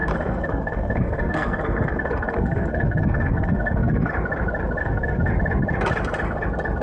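Small fishing boat's engine idling steadily with a fast pulsing whine, with a few low thumps as the gill net is hauled aboard.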